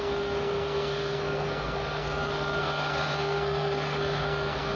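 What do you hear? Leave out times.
Four Rolls-Royce Trent 500 turbofans of an Airbus A340-600 on the ground after landing.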